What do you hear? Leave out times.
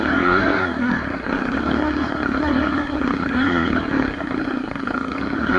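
Honda XR250 Tornado's single-cylinder four-stroke engine, bored out to 280cc and fitted with an aftermarket ProTork Powercore exhaust, pulling up a steep dirt hill climb.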